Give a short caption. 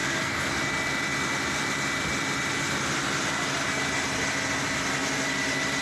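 A large engine running steadily at an unchanging pitch, with a high whine over a dense rumble.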